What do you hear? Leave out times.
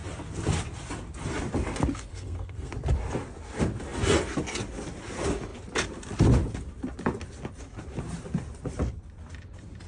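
Cardboard boxes being rummaged through and opened by hand: cardboard rustling and scraping, with scattered irregular knocks and thumps.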